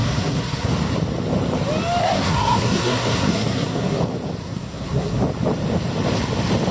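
Wind buffeting the microphone over the steady wash of surf on a beach. A couple of brief faint high calls come through about two seconds in.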